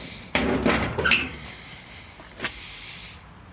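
Sheet-steel body panels of a 1937 Dodge clunking and rattling as they are handled: a knock, then a loud clatter lasting under a second that ends in a brief metallic ring, and one more click a moment later.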